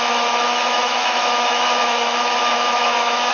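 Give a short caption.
High-speed countertop blender motor running flat out, puréeing a 2-litre jug of watermelon flesh into a smoothie: a loud, steady whine at one fixed pitch.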